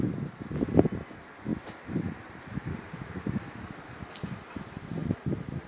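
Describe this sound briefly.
Wind buffeting the microphone outdoors.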